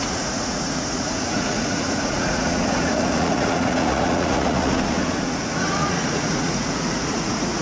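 Road traffic: cars and vans passing on a street, one vehicle passing close and loudest about three to five seconds in.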